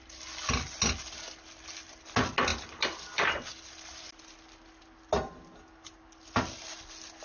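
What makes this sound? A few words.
kitchenware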